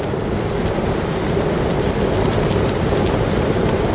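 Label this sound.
wind noise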